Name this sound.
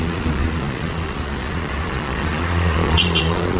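road traffic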